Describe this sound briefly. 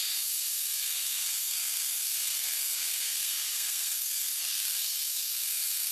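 Hot-air plastic welding gun blowing a steady hiss of compressed air from its nozzle while welding polyethylene, with a steady low hum underneath.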